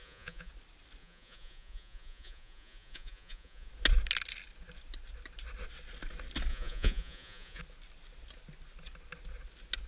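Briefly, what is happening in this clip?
Ice axe picks and crampon points striking brittle waterfall ice: irregular sharp knocks and cracks at a slow, uneven pace.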